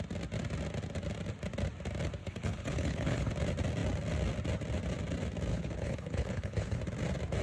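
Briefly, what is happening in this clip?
Vedikettu fireworks barrage: densely packed firecracker explosions merging into a continuous rumble.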